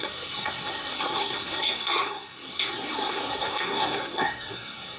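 A steel ladle stirring and scraping through onion, spice and tomato masala frying in a large aluminium pot, over a steady sizzle. The ladle knocks against the pot now and then, loudest about two seconds in, with a short metallic ring.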